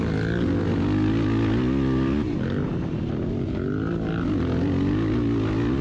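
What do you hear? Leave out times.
Off-road racing engine running hard and revving up and down continuously as it is ridden around the course, heard up close, with a few short clatters along the way.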